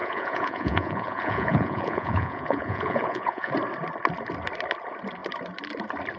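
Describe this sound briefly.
Water sloshing and gurgling, with irregular splashes and swells throughout.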